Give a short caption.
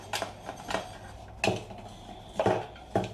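Screwdriver and metal parts clicking and clinking against the sheet-metal case of a computer power supply as its cooling fan is unscrewed and pulled out.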